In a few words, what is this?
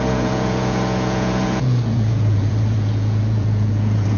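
outboard motor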